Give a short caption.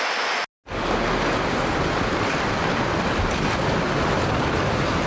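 Wind buffeting the microphone over the wash of sea waves on a rocky shore.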